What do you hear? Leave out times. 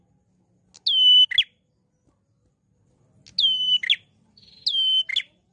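Caged prenjak klawu calling loudly and tirelessly.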